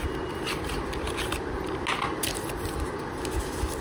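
Cardboard and paper earbud packaging being handled: faint rustles and small ticks, with two sharp clicks close together about two seconds in.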